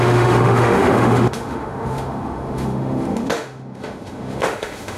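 Alfa Romeo Stelvio's engine running with a steady low drone, which cuts off abruptly about one and a half seconds in. After that comes a faint hum and two sharp clicks about a second apart.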